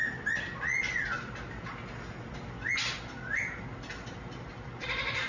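Indian ringneck parakeet squawking in short, arching calls: three quick ones, a longer drawn-out one, then two more about two and a half seconds in, and a rougher call near the end.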